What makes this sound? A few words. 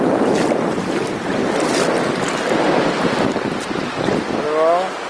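ocean waves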